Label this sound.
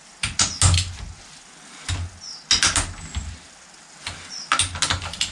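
torque wrench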